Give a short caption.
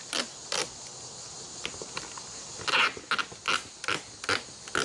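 Ratchet straps being cranked tight around a foam-filled archery target, heard as irregular runs of sharp clicks with pauses between them. Insects chirr steadily in the background.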